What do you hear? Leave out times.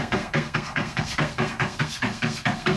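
A cat's paws striking and scrabbling at the smooth wall of a plastic bathtub, over and over, as it 'runs' against the curve.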